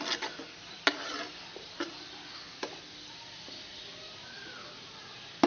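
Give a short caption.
A long metal ladle stirring and scraping in an aluminium pot, with several sharp irregular knocks of metal on metal, over a steady sizzle of sliced onions frying in oil until nearly golden.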